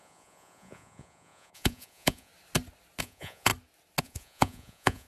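Hatchet chopping into a rotten tree stump, starting a little over a second in and striking steadily about twice a second.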